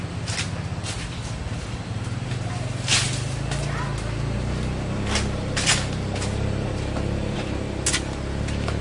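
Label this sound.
broom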